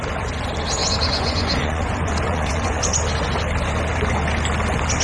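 Steady, even hiss of a small river's current flowing past the bank, with rain falling.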